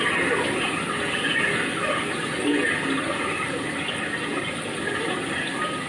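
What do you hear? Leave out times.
Steady rush of running water, with faint scattered voices in the background.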